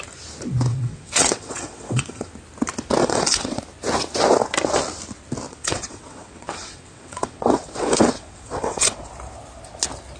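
Dry sticks being split and snapped for kindling with a knife: about half a dozen sharp cracks of wood, with the scrape of the blade on wood between them.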